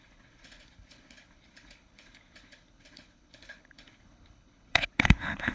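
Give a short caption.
Airsoft gunfire close by.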